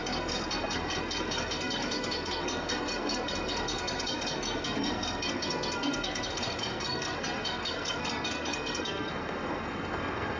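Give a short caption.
NZR DC class diesel-electric locomotive running steadily as it rolls slowly along station track, its engine giving a dense pitched drone.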